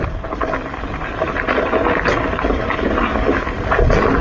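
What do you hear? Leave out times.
Mountain bike rolling along a leaf-covered dirt trail: a steady rumble of tyres on the ground with many crackles and rattles.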